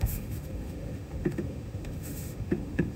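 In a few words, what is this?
trackpad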